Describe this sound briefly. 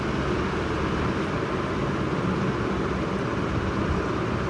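Steady, even whooshing background noise with no distinct events.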